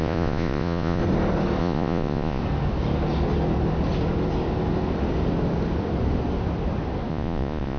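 Engine of a passing motor vehicle humming, fading out about five and a half seconds in, over a steady outdoor rush of wind and surf.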